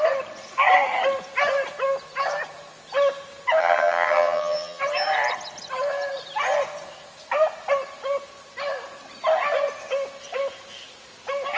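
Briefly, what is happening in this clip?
Beagles baying on the trail of a cottontail rabbit they are running.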